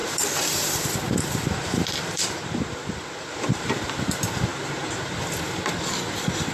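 Hands handling cloth and a cloth measuring tape on a tabletop: light rustles and soft taps scattered through, with a sharp click about two seconds in, over a steady background hiss.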